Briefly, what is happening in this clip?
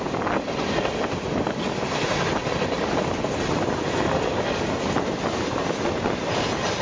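Freight train's covered hoppers and tank cars rolling past at close range: a steady rumble with the wheels clacking over the track.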